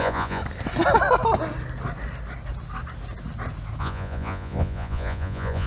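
Young German shepherd panting hard as it runs after a ball, with a short whining cry about half a second in.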